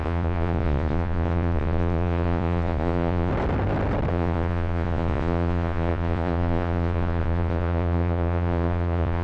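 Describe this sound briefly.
Motorcycle engine running steadily at speed under heavy wind rush over the microphone, very loud throughout.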